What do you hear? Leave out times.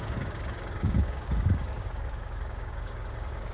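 Isuzu NLR200 light truck's diesel engine idling steadily, with gusts of wind buffeting the microphone; the sound changes abruptly a few times.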